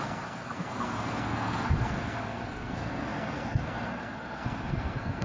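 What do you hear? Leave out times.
A Metra commuter train pushed by an F40PH diesel locomotive at its rear runs through the station.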